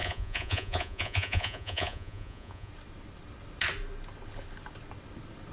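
Computer keyboard being typed on quietly: a quick run of key clicks for about two seconds, then a single louder click about three and a half seconds in.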